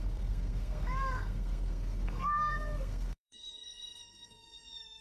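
A cat meows twice, briefly, over a steady low hum. Then a kitten gives one long, high meow that holds steady and dips slightly at the end.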